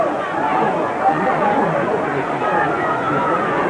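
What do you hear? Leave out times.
Spectator crowd at a football game, many voices talking and calling out at once in a steady babble.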